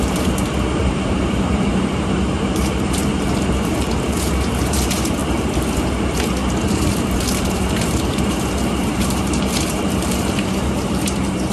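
Water pouring out of the open heating-element port of a solar water heater tank and splashing onto the roof: a steady rushing noise with a low hum underneath.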